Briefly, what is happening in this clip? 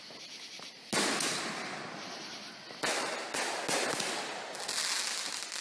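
Aerial fireworks bursting overhead: a long run of sharp bangs, some in quick clusters, each trailing off in crackle and echo.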